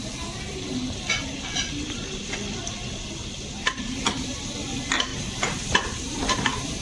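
Butter melting and sizzling in the base of a hot pressure cooker, a steady hiss, with a perforated metal skimmer repeatedly clicking and scraping against the pot as it spreads the butter.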